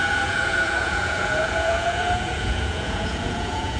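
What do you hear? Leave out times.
Toei Shinjuku Line electric train pulling out of the station. Its motor whine rises in pitch as it picks up speed, over a steady low rumble of wheels on the rails.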